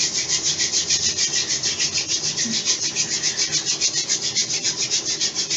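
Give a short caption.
Hands rubbing palms together briskly to warm them: a steady hiss of skin on skin in a quick, even rhythm of strokes.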